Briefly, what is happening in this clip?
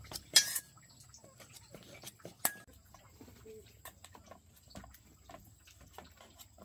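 Kitchen work with water: irregular clinks and knocks of dishes and utensils among dripping and splashing water.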